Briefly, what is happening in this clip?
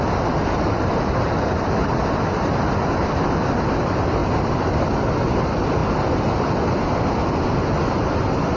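Steady rushing of flowing river water, an even hiss with no splashes or breaks.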